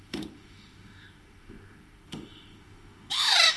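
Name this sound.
parrot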